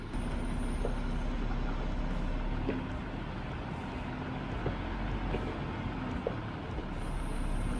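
Jeep Wrangler's engine running low and steady as it crawls slowly over rock ledges, with a few light ticks and knocks from the tyres working over the rock.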